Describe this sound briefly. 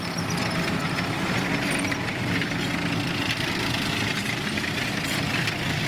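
Tracked armoured personnel carriers driving past at close range, their engines running and their tracks clattering over the dirt in a continuous loud mix.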